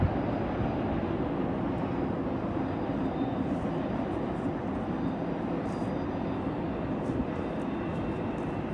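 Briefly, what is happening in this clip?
Freight train rolling steadily across a bridge: a continuous rumble of wheels on rails that holds an even level throughout.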